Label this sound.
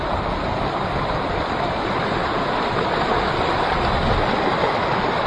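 creek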